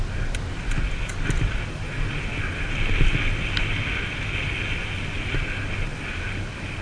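Downhill mountain bike running fast over a dirt and gravel trail: a steady rumble of tyres and wind buffeting the camera microphone, with scattered sharp clicks and rattles, most of them in the first couple of seconds.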